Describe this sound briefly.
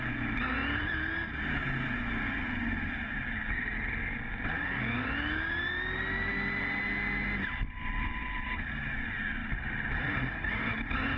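Tenshock X802 2100Kv brushless motor driving a Team Associated RC8.2e 1/8-scale electric buggy, heard from a camera mounted on the car. It gives a high whine that rises in pitch with each burst of throttle and levels off at speed, over and over, above constant road noise from the tyres on asphalt.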